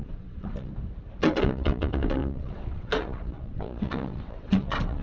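Knocks and clatters of a boat's ice box being handled: a quick run of rattling knocks, then a few single knocks. A low steady rumble runs under them.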